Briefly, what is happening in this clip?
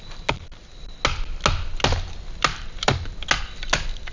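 A Reiff F6 Leuku fixed-blade knife being batoned into a log.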